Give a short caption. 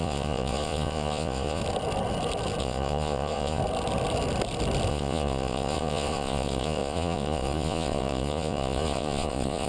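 Wind buffeting the microphone of a GoPro mounted on a track bike riding fast around a velodrome: a steady, loud rumble.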